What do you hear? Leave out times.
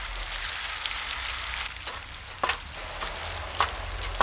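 Birds chirping in short trills.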